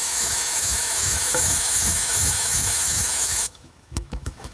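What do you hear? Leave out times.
Aerosol spray can spraying in repeated bursts.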